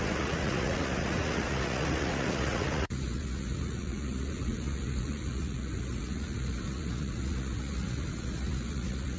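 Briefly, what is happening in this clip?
Rushing water of a fast river in a rocky canyon and of a waterfall.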